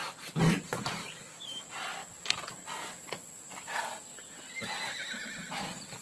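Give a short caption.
A horse whinnying several times, with hooves stepping on packed dirt.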